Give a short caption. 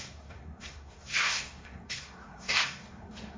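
A person moving about close by: about eight short rustling, scuffing swishes.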